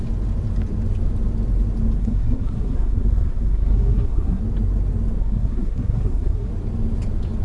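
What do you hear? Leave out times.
Steady engine and road noise inside the cabin of a moving Honda Odyssey RB3 minivan with a 2.4-litre four-cylinder engine: a low rumble with a steady hum, and a few faint clicks.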